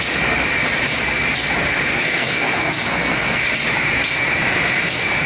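Automatic liquid bottle filling and capping line running: conveyor and screw-capping machine with a steady high-pitched whine, and short sharp sounds recurring about every half second as bottles are capped.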